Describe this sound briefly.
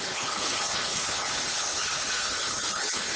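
Onboard sound of a superkart's VM 250cc two-stroke engine running at high revs, a hard buzzing whine that keeps climbing in pitch and drops back in steps.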